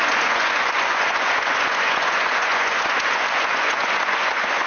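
Large audience applauding, a dense and steady clapping.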